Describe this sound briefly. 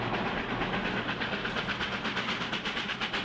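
Two R class 4-6-4 Hudson steam locomotives double-heading a passenger train, their exhausts beating rapidly as they approach and pass.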